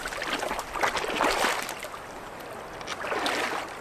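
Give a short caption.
Wading through a shallow creek.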